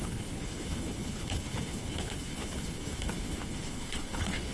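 A computer keyboard and mouse being clicked, about seven separate, quiet clicks spread out over a few seconds, over a faint low background hum.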